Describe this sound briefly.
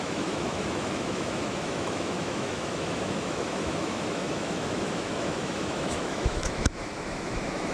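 Steady rushing of fast river rapids over rocks.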